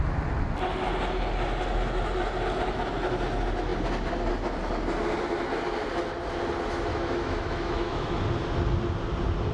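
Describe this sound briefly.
Vintage tramcars running on street track: wheels rumbling over the rails with the motors' steady hum.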